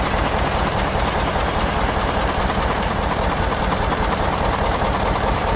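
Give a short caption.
Boom truck's engine running steadily with a fast, even pulse while the crane's hydraulic control levers are being worked.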